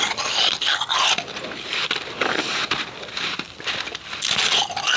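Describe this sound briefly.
A person crunching and chewing powdery refrozen ice: a continuous run of dense, irregular crackling crunches as the ice breaks up between the teeth.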